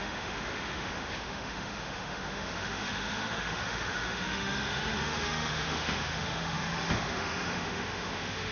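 A road vehicle's engine running nearby as a steady low hum, growing louder through the middle and easing off near the end. There is a single sharp click about six and a half seconds in.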